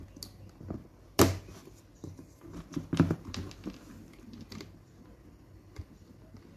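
Plastic LEGO Technic parts clicking and knocking as they are handled and pressed together, connector pins going into the Spike Prime hub and beam legs. Irregular small clicks, with two sharper knocks about one and a half seconds in and about three seconds in.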